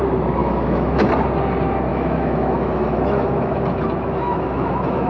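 Valmet 911.1 forest harvester working: its diesel engine runs steadily while the crane swings the felling head, with one sharp knock a little over half a second in and a faint whine in the second half.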